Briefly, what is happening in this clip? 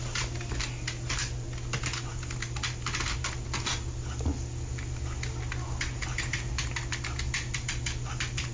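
Computer keyboard typing: a long, irregular run of quick key clicks over a steady low hum.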